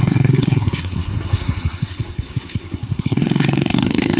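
Small boat engine running with a fast, even chug, growing louder about three seconds in.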